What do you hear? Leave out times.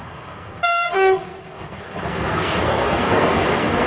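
Electric freight locomotive approaching with a slowly rising rumble.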